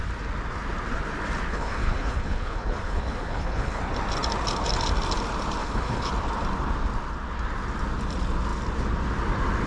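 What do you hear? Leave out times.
Road traffic heard from a moving bicycle: a steady wash of passing cars with wind rumbling on the action camera's microphone.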